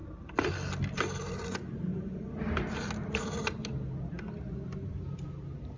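Rotary telephone dial being wound round and whirring back, twice, each turn a short burst of rapid ticking with sharp clicks, over a low steady hum.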